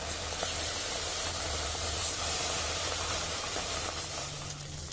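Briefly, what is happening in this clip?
Bata fish frying in hot mustard oil in a metal kadai: a steady, loud sizzle.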